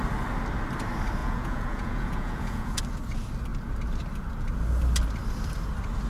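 Road and engine rumble heard inside a moving car's cabin, steady and low, with a few light clicks.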